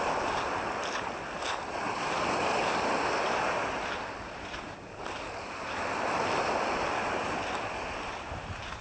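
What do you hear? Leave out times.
Small Black Sea waves breaking and washing up a shingle beach.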